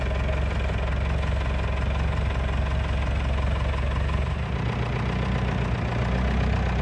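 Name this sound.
tractor engine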